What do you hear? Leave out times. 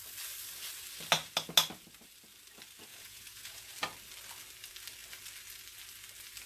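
Fried rice with chicken and shrimp sizzling in a wok while a wooden spatula stirs and scrapes it, with frequent knocks against the pan.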